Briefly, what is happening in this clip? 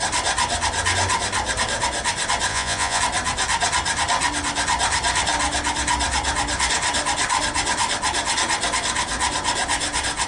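Hand file rasping in quick back-and-forth strokes inside a Weber DCOE carburettor's throttle bore, filing the factory-secured, protruding threads of the butterfly screws flush with the throttle spindle so the screws can be unscrewed.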